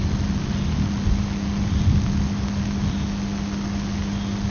There is power line cracle sound after the rain and with some nature and other sounds like thunder, flies, birds' singing and etc...
Recorded with Zoom H2n in MS mode
Московская область, Центральный федеральный округ, Россия, 15 June 2021